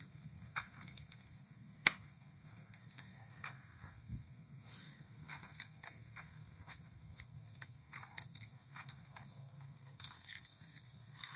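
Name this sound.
insects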